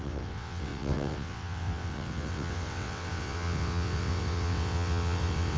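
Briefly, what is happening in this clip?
High-mileage 2008 Ford F-150 pickup engine idling steadily, heard from over the open engine bay.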